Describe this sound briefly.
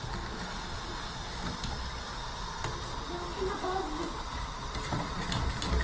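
A metal spoon stirring in a steel bowl set over a kettle.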